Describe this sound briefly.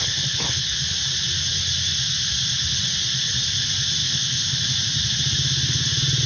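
Insect chorus droning steadily at a high pitch, loud and unbroken, over a low steady hum.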